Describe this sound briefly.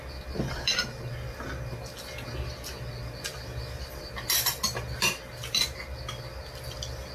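Metal spoon and chopsticks clinking and scraping against ceramic rice bowls while eating: scattered sharp clicks.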